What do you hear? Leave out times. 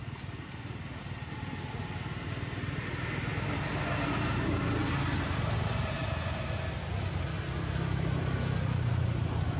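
Motor vehicle traffic.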